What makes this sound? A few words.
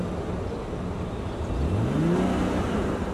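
car engine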